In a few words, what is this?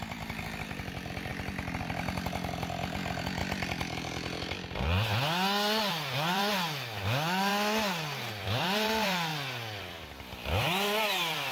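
chainsaw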